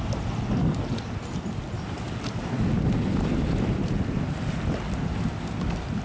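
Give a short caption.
Sea-Doo RXT personal watercraft running on open water, heard under heavy wind noise on the microphone and water rush.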